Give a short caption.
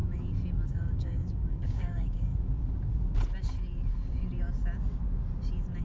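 A car being driven, heard from inside the cabin: a steady low rumble of engine and road noise.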